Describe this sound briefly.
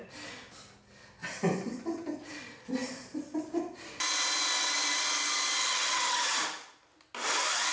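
Circular saw cutting through a plywood sheet.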